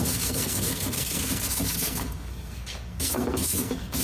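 A hand rubbing masking-tape adhesive residue off the painted front end of a pedal car, a quick run of short scratchy strokes. They ease off a little past the middle and come back louder near the end.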